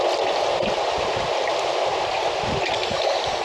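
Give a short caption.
Water washing steadily.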